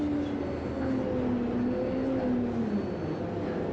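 Alexander Dennis Enviro 200MMC single-deck bus decelerating, heard from inside the cabin: a whine that falls steadily in pitch until about three seconds in, over engine and road rumble, as the bus slows to a stop.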